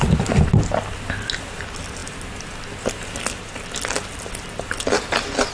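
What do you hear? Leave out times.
A person eating crispy fried chicken wings: crunchy bites of the breading and chewing.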